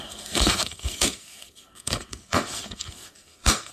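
Hard plastic DVD case being handled and closed: several sharp plastic clicks and knocks, with light rustling between them.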